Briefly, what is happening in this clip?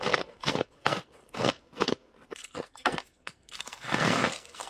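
Freezer frost being bitten and chewed close to a lapel microphone: quick, irregular crunching, with a few longer, louder runs of crunches.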